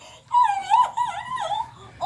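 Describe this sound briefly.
A teenage girl screaming and sobbing with joy: short high-pitched cries in quick bursts.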